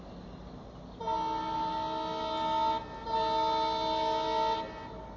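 Horn of an Indian Railways ALCO WDM3A diesel locomotive sounding two long blasts, each about a second and a half, with a brief break between them.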